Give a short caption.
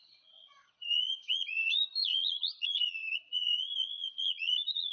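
Oriental magpie-robin (kacer) singing in four loud bursts of rapid, varied whistled phrases, with quieter buzzy, rattling calls and two harsh scratchy notes in between.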